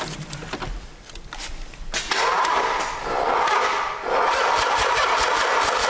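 Starter cranking the freshly resealed Nissan 300ZX's VG30DE V6, turning it over in quick even pulses without it catching, with a short break about one and a half seconds in.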